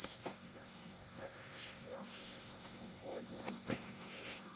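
A steady, high-pitched insect chorus shrilling without a break through the pine forest, with faint low voices and a few light clicks beneath it.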